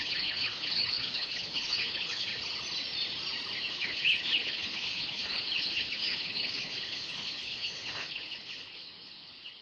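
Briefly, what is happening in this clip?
A chorus of insects.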